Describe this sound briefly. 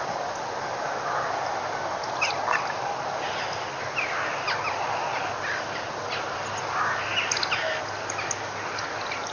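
A flock of waterfowl calling continuously, many overlapping honking calls, with a few thin, high chirps of small birds over them.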